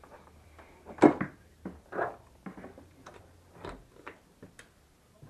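Scattered knocks and clicks of handling at a workshop bench, with one sharper knock about a second in, and the click of a plug being pushed into a wall socket.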